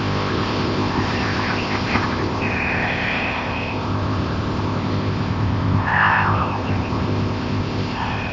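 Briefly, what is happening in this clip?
Steady low hum of a grab crane barge's machinery across the water, over the noise of waves breaking and wind. Several short, distant calls cut through it now and then, the signals exchanged during the grab's raising and lowering.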